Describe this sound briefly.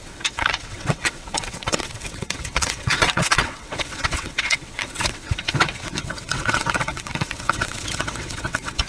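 Hard plastic housing of a cordless circular saw being fitted together and handled on a rubber mat: irregular clicks, taps and rattles throughout, with a few sharper knocks.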